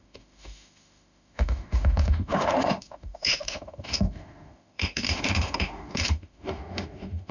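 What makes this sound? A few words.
hand tools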